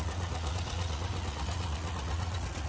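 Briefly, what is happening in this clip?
Antique John Deere two-cylinder tractor engine chugging with a fast, even popping beat as it pulls a plow.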